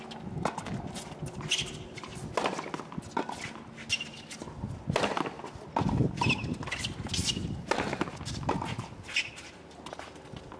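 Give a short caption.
Tennis balls struck by rackets in a rally on a hard court.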